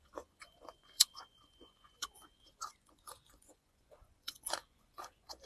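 A person chewing food close to a clip-on microphone, a run of irregular small clicks and crunches of the mouth at work.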